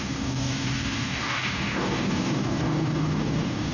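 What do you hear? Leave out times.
CNC plasma cutter's torch cutting steel plate: a steady loud hiss of the plasma arc and its air jet.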